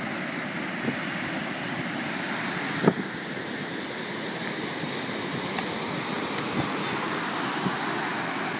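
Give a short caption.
Ocean surf from 3–4 ft waves breaking and washing up the sand: a steady rush of whitewater, with a few brief knocks.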